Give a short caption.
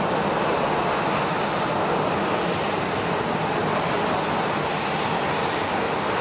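Jet airliner's turbofan engines running at close range.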